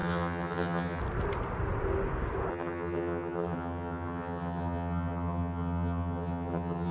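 Wind buffeting the microphone, a steady low rumble, with a few faint ticks and a splash as a small rainbow trout is reeled in and swung onto the bank.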